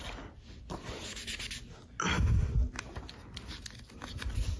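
Imagine Ink marker scribbling on a coloring-book page in short, soft rubbing strokes. A little after two seconds comes a louder rustling thump, the loudest moment, and light clicks and paper handling follow.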